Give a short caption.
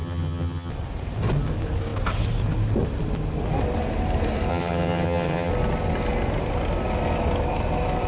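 Diesel engine of a Caterpillar track loader running steadily as it is unloaded from a trailer.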